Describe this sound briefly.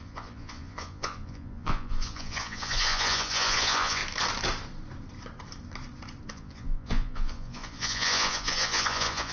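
Hockey card pack wrappers being torn open and crinkled by hand, in about five separate bursts, with small clicks and handling noises between them.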